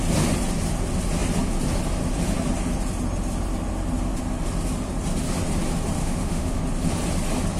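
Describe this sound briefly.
Diesel engine of a VW 26.330 OTA city bus running under way, heard from inside the rear of the passenger cabin with a steady low hum and road noise.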